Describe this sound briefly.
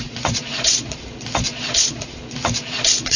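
Ratchet and torque wrench clicking in quick irregular runs as the cylinder head bolts of a Mini Cooper R53 engine are run down and tightened, with a faint steady hum underneath.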